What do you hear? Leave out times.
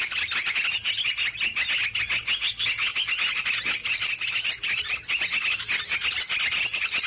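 Yellow-vented bulbuls (trucuk) chattering without a break: a loud, dense lure recording of many overlapping calls, made to draw wild bulbuls in for trapping.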